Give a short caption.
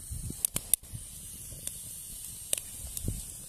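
Steady hissing with frequent scattered crackles and clicks, the sound of food cooking over a fire.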